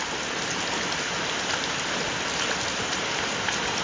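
Steady rain falling: an even hiss with fine scattered patters of drops.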